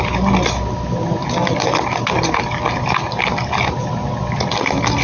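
Slime in a clear plastic tub being tilted and handled: faint, irregular small clicks and crackles, scattered through the second half.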